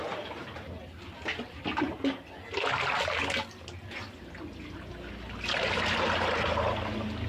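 Soy milk and curds being poured and ladled during tofu making, splashing into a stone vat and into a cloth-lined mould. Two main bursts of pouring, about two seconds in and again about five seconds in.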